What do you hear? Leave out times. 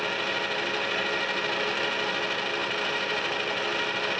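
Metal lathe running under a boring cut, a boring bar cutting inside the bore of a part in the chuck. It gives a steady machine whine with several constant tones over a cutting hiss.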